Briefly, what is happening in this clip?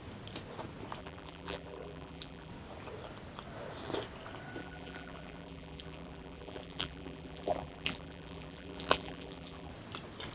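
Close-miked eating sounds of a person slurping and chewing spicy noodles, with wet mouth clicks and smacks at irregular intervals.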